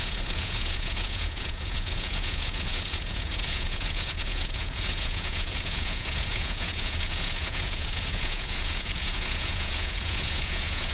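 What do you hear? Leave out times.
Suzuki V-Strom DL650XT's V-twin engine running at a steady cruise, mixed with wind rushing over the microphone. The sound is steady, with a heavy low rumble.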